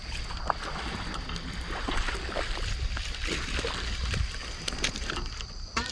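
A steady high-pitched trill of night insects, with scattered clicks and rustling from hands handling a fishing rod, reel and line.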